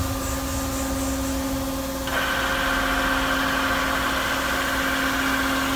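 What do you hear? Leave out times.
Daewoo Puma 2500LM CNC turn-mill centre running with a steady hum.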